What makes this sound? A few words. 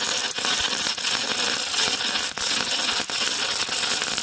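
welder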